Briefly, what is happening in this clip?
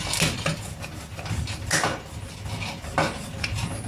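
Light metallic clicks, taps and scrapes of a screw being driven to fix the mounting plate of a replacement oven heating element.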